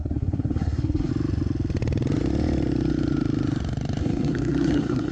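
Kawasaki KLX pitbike's small single-cylinder four-stroke engine running under throttle while riding over snow, the revs holding fairly steady with a brief dip about four seconds in.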